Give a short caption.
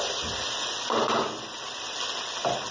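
Ribs frying in a pan on a gas stove, sizzling steadily, with a few sharp clinks of a cooking utensil against the pan.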